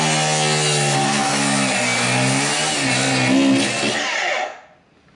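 DeWalt 9-inch FlexVolt cordless cut-off saw with a metal-cutting disc grinding through a shoe's steel toe cap. The motor pitch sags under load about one and a half seconds in and picks back up. The saw is then released and winds down about four and a half seconds in.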